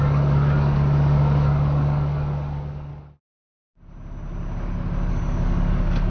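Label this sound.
truck engine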